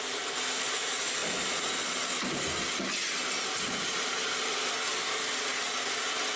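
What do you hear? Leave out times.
Stamping press running a progressive deep-drawing die.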